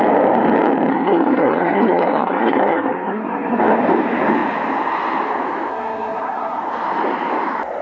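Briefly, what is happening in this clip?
Jet noise from a Belgian Air Force F-16's afterburning turbofan in flight at a distance.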